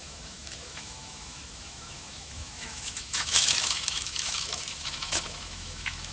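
A brief crackling splash about three seconds in as something breaks the pond surface and sets ripples spreading, with one short click about two seconds later.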